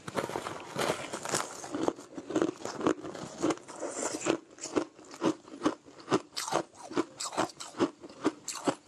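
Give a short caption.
Biting and chewing a chunk of frosty crushed ice.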